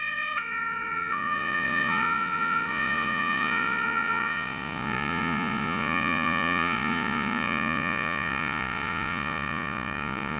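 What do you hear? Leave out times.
Traffic and a heavy truck passing with blue lights.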